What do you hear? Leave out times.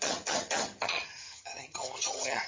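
Screwdriver driving a screw through a copper pipe clip into an anchor in the concrete floor, metal scraping and grinding as the screw turns.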